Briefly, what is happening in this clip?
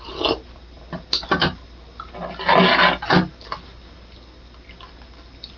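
Close-up chewing of a mouthful of pork belly lettuce wrap with raw garlic, chili and onion.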